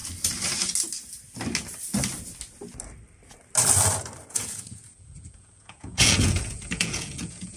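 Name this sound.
cordless drill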